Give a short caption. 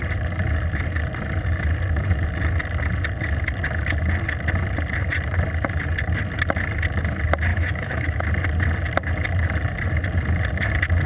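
Steady rush and low rumble of wind and road noise on a bicycle-mounted GoPro camera during a fast downhill descent on asphalt, with scattered faint ticks.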